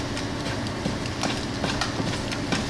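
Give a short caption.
Black slotted spatula chopping eggs in a frying pan, knocking against the pan in irregular sharp taps, over a steady hum.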